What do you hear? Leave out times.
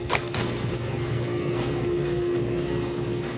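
Steady machine hum of a grocery store's refrigeration and ventilation, one even tone over a low drone.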